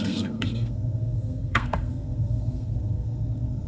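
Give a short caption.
A metal spoon stirring thick batter in a bowl, with two short sharp clinks of the spoon against the bowl.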